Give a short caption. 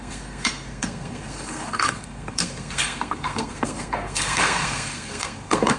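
Scattered clicks and knocks of a spatula and utensils against a nonstick frying pan.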